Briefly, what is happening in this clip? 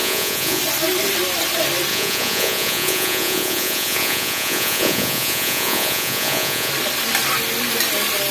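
Chopped vegetables and spinach frying in a pan with a steady sizzle while being stirred with a spatula.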